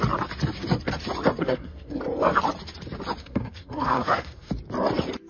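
A dog vocalising in a string of short calls, about one or two a second, that cuts off abruptly near the end.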